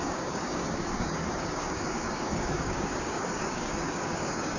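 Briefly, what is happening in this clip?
Shallow rocky stream rushing over and between boulders: a steady rush of running water.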